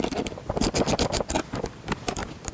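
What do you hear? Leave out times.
Small metal hardware for a motorcycle backrest bracket being handled and fitted by hand, with light clinks and scrapes.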